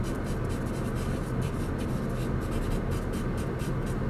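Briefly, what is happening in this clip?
Charcoal scratching on paper in quick, repeated strokes as a portrait's face is shaded.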